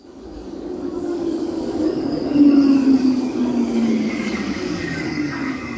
Soundscapes > Urban
final tram 28
finland, hervanta, tram